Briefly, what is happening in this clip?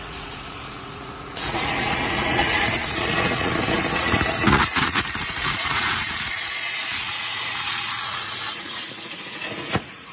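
CNC plasma cutter torch cutting steel plate.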